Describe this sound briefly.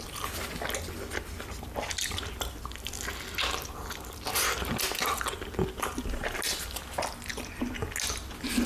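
A person biting into and chewing a large flour-tortilla burrito close to the microphone: soft, wet mouth clicks and smacks scattered all through.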